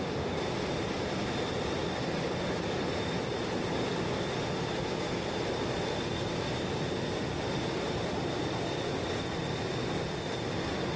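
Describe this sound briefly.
Loud, steady roar of high-pressure steam venting from a ruptured underground steam main, with a thin high whistle held throughout.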